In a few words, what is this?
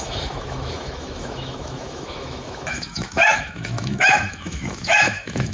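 gas torch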